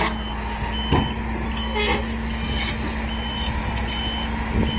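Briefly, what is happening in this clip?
Atlas Copco crawler rock-drill rig running steadily.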